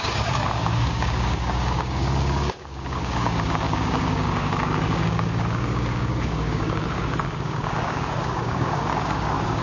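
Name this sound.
car exhaust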